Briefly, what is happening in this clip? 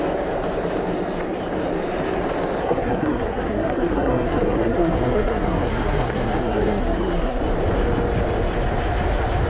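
Specialized Turbo Levo e-bike's mid-drive motor whining steadily under pedalling, mixed with tyre noise on asphalt and wind on the microphone.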